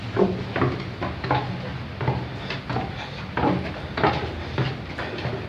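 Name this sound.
footsteps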